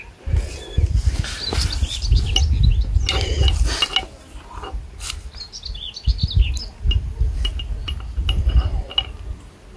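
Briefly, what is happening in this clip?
A few sharp metallic clicks of pins and a tool being handled at the hub of a walk-behind tractor wheel, over two stretches of low rumble. Small birds chirp in the background.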